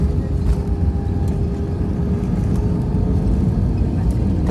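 Airbus A320 touching down, heard from the cabin: a sudden jump into a heavy, steady rumble of the wheels rolling on the runway as the ground spoilers deploy, with a few brief rattles.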